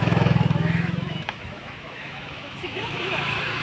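A motorcycle passing close by, its engine's rapid exhaust pulses loudest about half a second in and fading away after about a second and a half, followed by street noise with people's voices.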